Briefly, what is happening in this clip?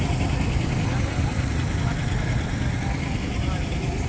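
Street traffic noise.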